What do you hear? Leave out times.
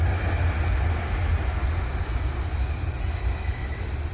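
Double-stack intermodal freight train's last cars rolling away around a curve, with wheels squealing, the rumble fading steadily until it is faint.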